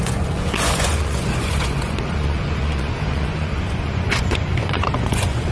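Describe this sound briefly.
Dry leaf litter crackling and rustling in scattered small clicks.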